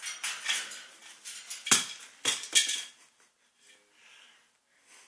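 Blue-and-gold macaw playing on top of its metal wire cage: a run of clattering knocks and rattles, loudest about one and a half and two and a half seconds in, then a few fainter taps.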